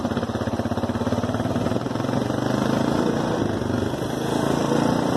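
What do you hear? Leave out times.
Four-wheeler (ATV) engine running steadily while riding, a continuous motor drone.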